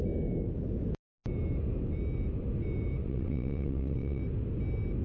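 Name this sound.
variometer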